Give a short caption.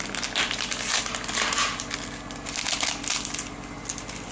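Clear plastic bag crinkling in short, irregular crackles as it is handled.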